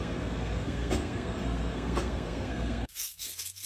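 A deep, steady noise with a faint click about once a second, cutting off sharply about three seconds in. It gives way to a hand crinkling a crumpled piece of clear plastic, a run of sharp crackles.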